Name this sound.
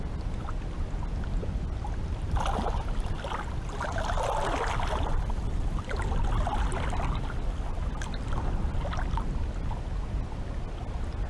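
water lapping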